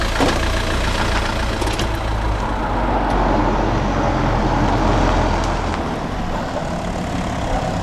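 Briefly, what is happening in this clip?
A car engine running and growing steadily louder.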